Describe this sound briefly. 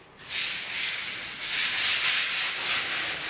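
Freshly plastered wall being sanded by hand with a sanding float.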